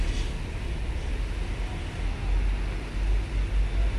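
A car engine running at low speed as the car reverses out of a toll-gate lane, over a heavy, steady low rumble. A brief hiss comes about half a second in.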